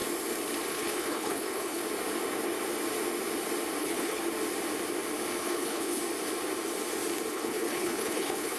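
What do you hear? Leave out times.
TIG welding arc burning on steel: a steady, continuous buzzing hiss that holds level without a break.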